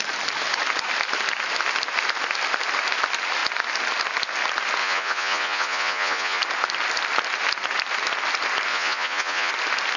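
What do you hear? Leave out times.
Theatre audience applauding.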